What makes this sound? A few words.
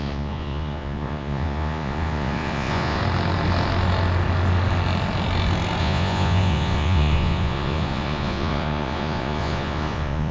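wind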